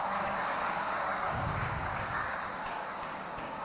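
Figure skate blades hissing and scraping over the ice as the skater glides into position, fading away as he comes to a standstill, over the hollow room tone of an ice arena.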